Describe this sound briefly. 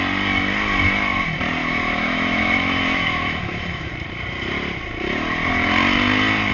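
Yamaha dirt bike engine heard on board from the rider's camera, its revs climbing and dropping again and again as the throttle is worked and the gears change.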